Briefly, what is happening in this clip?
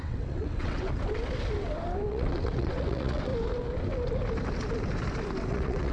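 A mountain bike being ridden fast down a downhill trail: heavy wind rush and tyre and trail noise, with a steady wavering hum that drifts up and down in pitch.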